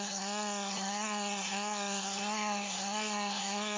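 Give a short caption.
Stihl chainsaw ripping a log lengthwise, running at high revs under load.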